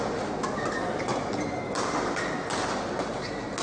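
Badminton rally: sharp hits of rackets on a shuttlecock, about five in four seconds, with short squeaks of shoes on the court and a hall murmur behind.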